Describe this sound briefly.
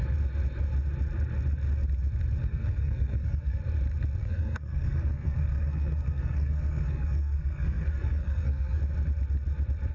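Wind buffeting a GoPro HD2's microphone on a moving road bicycle: a loud, steady low rumble.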